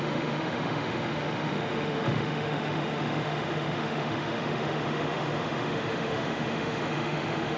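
Fire appliance's diesel engine running steadily at the scene, a constant low hum. A single short knock a little over one and a half seconds in.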